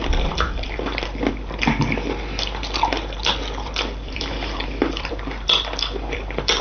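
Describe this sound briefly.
Chewing and biting on spicy chicken feet in sauce, close to the microphone: many short, sharp clicks at irregular intervals.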